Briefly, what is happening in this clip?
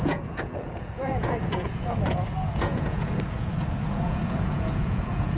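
A vehicle engine running steadily.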